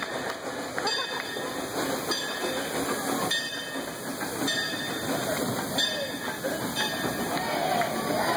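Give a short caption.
Excursion train rolling across a trestle.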